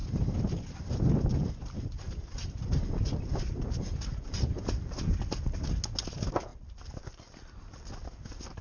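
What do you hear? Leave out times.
Hoofbeats of a horse moving at speed over soft, wet turf, heard from the saddle, with wind rumbling on the microphone.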